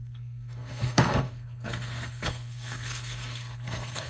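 A steady low hum, with one sharp knock about a second in and a few fainter handling noises after it.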